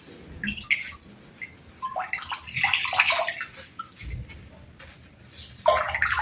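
Apple liquid dripping and trickling from a squeezed cheesecloth bag of grated apple into a glass bowl. This is the straining step of homemade apple cider vinegar. The splashing comes in irregular spurts, with the busiest one near the end.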